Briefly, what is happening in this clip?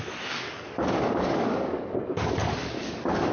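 Echoing bursts of gunfire.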